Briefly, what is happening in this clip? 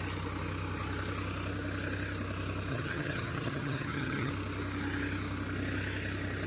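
Powertrac Euro 50 tractor's diesel engine running steadily under load while it drives a rotavator through a wet field.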